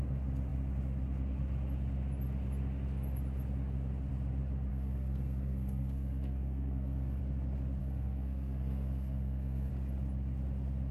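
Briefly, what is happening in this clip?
Steady low drone of a semi-trailer truck's diesel engine with road noise, on the move.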